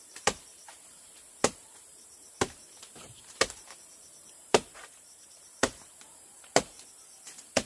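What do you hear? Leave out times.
Chopping with a knife.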